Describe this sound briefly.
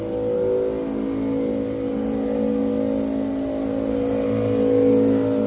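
Electric pump of a battery-powered backpack sprayer running steadily while spraying, a constant hum that swells and eases slightly.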